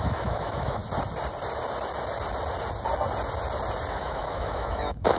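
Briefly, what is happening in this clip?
Spirit box static: the steady hiss of a radio rapidly sweeping through stations.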